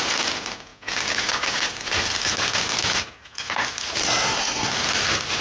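Crinkling plastic bag and dry banana chips rustling as the bag of chips is handled, with many sharp crackles and clicks in uneven bursts and a brief pause about three seconds in.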